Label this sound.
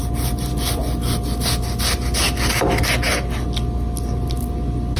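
plastic bag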